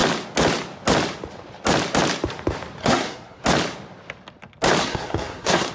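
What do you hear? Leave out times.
Gunfire from a 3-gun competitor shooting a stage: dozens of shots in quick pairs and fast strings.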